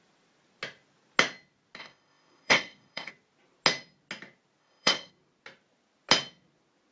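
Blacksmith's hammer striking red-hot iron on an anvil: five heavy ringing blows a little over a second apart, alternating with lighter taps, then the hammering stops about six and a half seconds in.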